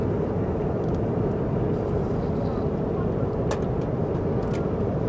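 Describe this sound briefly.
Steady cabin noise of an Airbus A330 airliner in flight: an even rush of engine and airflow, with a few light clicks.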